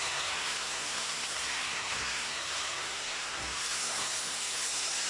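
Sour cabbage with onion braising in oil and water in a pot, a steady sizzle and hiss, with a couple of soft low knocks partway through.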